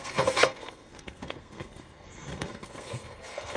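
Paper being handled: tissue wrapping paper and cardboard rustling and crinkling, with a louder rustle about half a second in, another near the end, and light taps between.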